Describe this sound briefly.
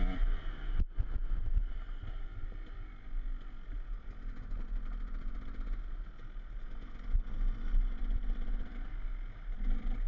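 KTM 150 SX two-stroke dirt bike engine revving up and down again and again, with sharp knocks and clatter as the bike rides over concrete blocks and rocks.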